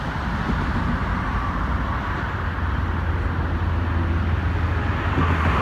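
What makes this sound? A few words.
traffic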